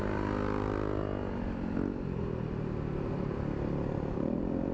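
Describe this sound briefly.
Motorcycle engine heard from the rider's seat while riding uphill, with low wind noise on the microphone.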